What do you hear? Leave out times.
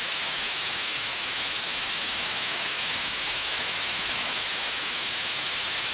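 Steady, loud static hiss, even and strongest in the high range, from an analog FPV video receiver's recording with no sound of its own.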